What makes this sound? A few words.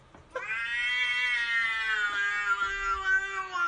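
cat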